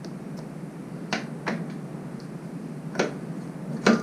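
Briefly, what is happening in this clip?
Scattered clicks and knocks of hand tools on a bicycle's bottom bracket as a pedal-assist sensor is fitted with a hose clamp.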